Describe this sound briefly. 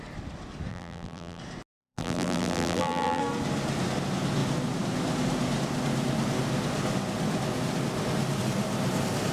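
A WDM-3A diesel-electric locomotive working uphill under load passes close by, its engine running loudly.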